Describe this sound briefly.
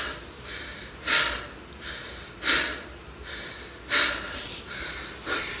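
A man breathing hard to catch his breath after a set of exercises.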